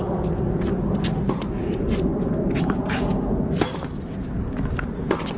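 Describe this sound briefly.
Tennis rackets striking the ball in a baseline groundstroke rally.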